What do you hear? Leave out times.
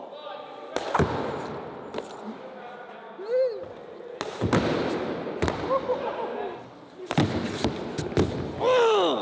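Excited shouts and exclamations from a group, broken by sharp thumps and clatters of a Onewheel board hitting a concrete floor as a rider falls.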